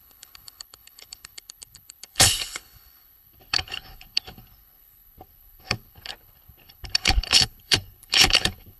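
A single loud rifle shot about two seconds in, taking the coyote. It is followed by scattered clicks and knocks of the rifle being handled, loudest around seven to eight seconds in. Soft, quick, evenly spaced ticks come before the shot.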